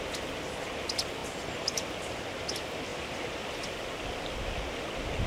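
Steady rush of river water, with a few brief high chirps in the first three seconds. Wind rumbles on the microphone from about five seconds in.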